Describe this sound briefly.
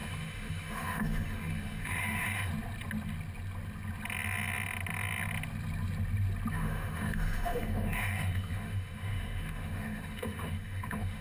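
Water rushing along a small sailing keelboat's hull under way, over a steady low rumble.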